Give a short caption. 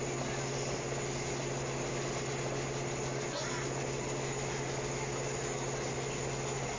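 Steady drone of a Sprinter diesel railcar's engine and running gear heard from inside the passenger car while it runs along the line. A few short sharp clicks stand out.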